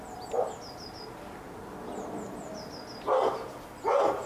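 A dog barking in short single barks, once about a second in, then three times in quick succession near the end.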